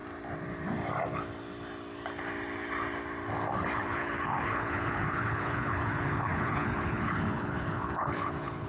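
Old English Sheepdogs play-fighting on grass: quiet scuffling with a few short, sharp dog noises, over a steady low hum.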